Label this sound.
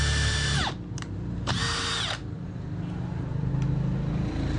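cordless drill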